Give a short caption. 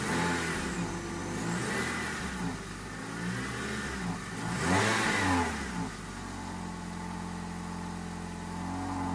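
A Honda Civic FK2's 1.8 i-VTEC four-cylinder engine (R18A2) heard at the stock exhaust tailpipe.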